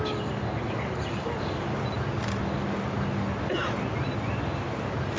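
Outdoor background noise with a steady low hum, two thin sharp clicks and one louder knock just under three and a half seconds in.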